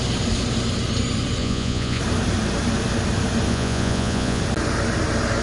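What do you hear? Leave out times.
Newly installed RV rooftop air conditioner running: a steady rush of air from its fan with a low hum underneath, blowing hard.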